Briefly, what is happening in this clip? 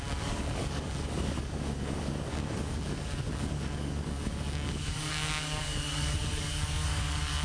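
Multicopter drone's electric motors and propellers running, picked up on the drone itself.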